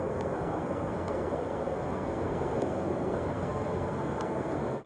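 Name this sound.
gas flare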